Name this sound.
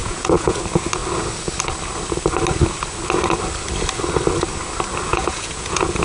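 waves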